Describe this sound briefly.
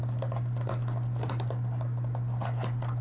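Trading card box and packs being unwrapped by hand: scattered crinkling and tearing of wrapper and cardboard, with light taps and clicks of handling. A steady low hum runs underneath.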